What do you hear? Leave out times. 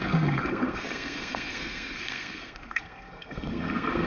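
A diver breathing underwater on an open-circuit scuba regulator.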